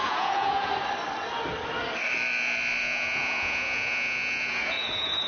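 Basketball gym scoreboard horn sounding one long steady buzz of about three seconds, starting a little over one and a half seconds in, as the game clock reaches zero to end the first quarter. Voices in the gym carry on around it.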